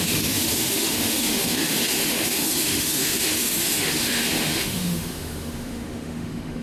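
Panasonic jet-air hand dryer blowing, a loud steady rush of air while hands are held in its slot. About five seconds in it shuts off and its fan winds down, the hiss fading away.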